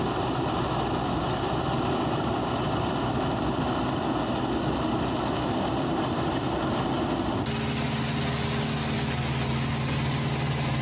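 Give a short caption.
Tractors and tractor-drawn farm machines running with a steady engine drone.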